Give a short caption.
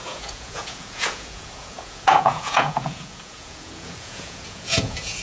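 Hands handling fired terracotta ornaments and a small microwave kiln: scattered knocks and clicks of ceramic set down on wood and against the kiln.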